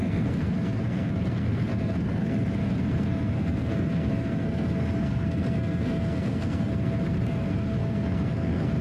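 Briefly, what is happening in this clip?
Boeing 787-8 turbofan engines at takeoff thrust, heard inside the cabin as a loud, steady roar with rumble as the jet accelerates down the runway.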